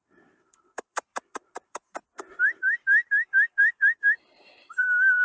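A person whistling to call a dog: first a quick run of about seven clicks, then a string of short rising whistles about four a second, one longer steady whistle and a few more short ones.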